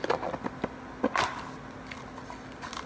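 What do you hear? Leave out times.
Plastic ice-cube tray and its snap-on seal being handled and pried apart: scattered sharp plastic clicks and taps.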